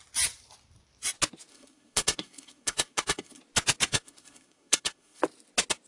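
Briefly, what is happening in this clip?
Aerosol spray-paint can hissing in many short spurts.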